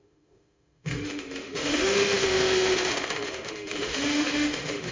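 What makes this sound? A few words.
sewing machine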